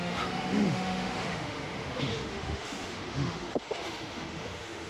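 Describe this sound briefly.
Side-loading garbage truck running as it pulls up to the bins, with a steady whine that dips in pitch and rises again.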